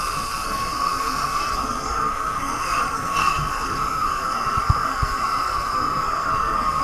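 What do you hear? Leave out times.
Dental suction running with a steady hiss-like whir.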